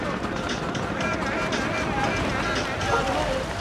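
Several people's voices talking and calling out, with no clear words, over steady outdoor background noise.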